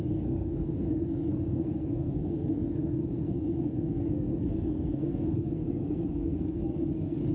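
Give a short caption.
Steady cabin noise of a Boeing 737 in flight on its descent: jet engine and airflow noise heard from inside the cabin, a constant low rumble with a steady hum.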